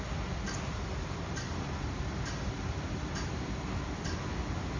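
Steady low hum around a parked MTR S-Train metro train, with a sharp tick repeating slightly faster than once a second.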